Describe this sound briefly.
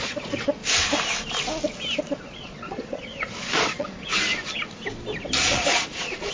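Chickens clucking, over irregular scrapes and thuds of a shovel working wet sand-cement mortar.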